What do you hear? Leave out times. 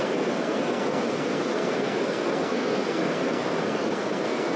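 Steady rushing of flowing water, even and unbroken.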